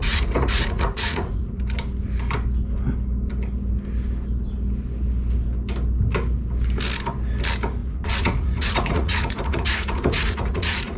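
Hand ratchet with a 5/16 Allen socket clicking as it runs bolts in, about three clicks a second. The clicking thins to a few scattered clicks for about five seconds, then picks up again about six and a half seconds in.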